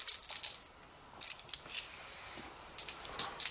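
A handful of six-sided dice clicking together as they are gathered and shaken in a hand, in three short bursts of rattling: near the start, about a second in, and near the end.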